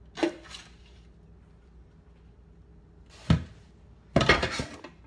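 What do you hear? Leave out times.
Knife and plastic food-processor bowl clattering as chopped kale is knocked out into a serving bowl.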